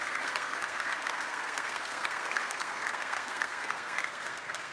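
Audience applauding: many hands clapping steadily, beginning to die away near the end.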